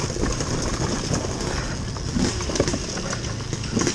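TM Racing MX250 dirt bike coasting downhill with its engine off: knobby tyres crunching over loose rocks and the bike rattling and knocking irregularly over bumps.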